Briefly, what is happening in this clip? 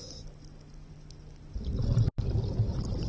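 Scuba diver breathing on an open-circuit regulator, heard underwater.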